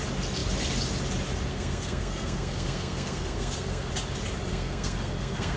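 Steady city background noise: a low hum under an even hiss of distant traffic, with a few faint ticks. There is no thunder.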